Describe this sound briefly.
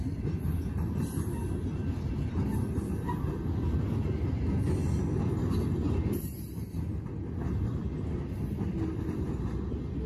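Loaded freight cars of a passing train rolling by close: a steady heavy rumble of steel wheels on rail, with high-pitched wheel squeal coming and going.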